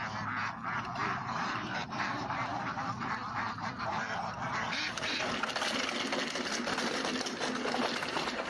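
A large flock of domestic ducks quacking continuously, many calls overlapping into a dense chatter.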